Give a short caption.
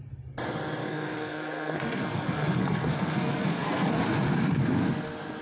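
A faint low hum.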